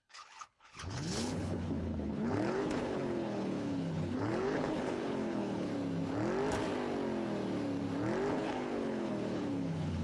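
A few short clicks, then a car engine starts accelerating hard about half a second in and runs up through the gears: its pitch climbs and drops back at each shift, about every two seconds, five times, easing off near the end.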